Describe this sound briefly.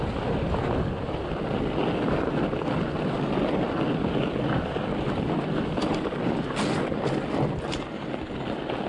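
Fat bike riding along a packed-snow trail: a steady noise of the tyres rolling over snow and the bike rattling, mixed with wind buffeting the microphone.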